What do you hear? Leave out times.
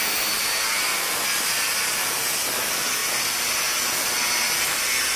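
Angle grinder's cutting disc grinding through a metal watch case and crystal, a loud, steady, high-pitched grinding.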